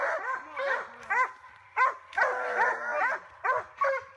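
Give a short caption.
Treeing Walker coonhounds barking fast and steadily at a tree.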